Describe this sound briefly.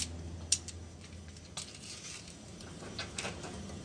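Metal hand tools (a spanner and a socket wrench) clinking and clicking against each other and the battery terminal hardware while a battery cable is being fastened: a few separate sharp clinks.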